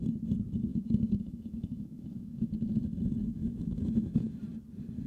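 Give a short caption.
Fingertips scratching the metal mesh grille of a Blue Yeti microphone right at the capsule: a continuous, deep, rustling scratch that rises and falls rapidly, with a few sharper clicks.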